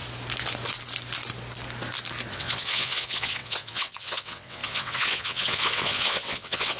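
Foil wrapper of a trading-card pack crinkling and crackling in rapid, irregular bursts as it is handled and torn open.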